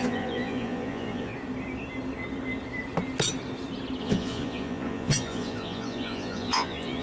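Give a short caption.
Glassware and tableware clinking and being set down on a table.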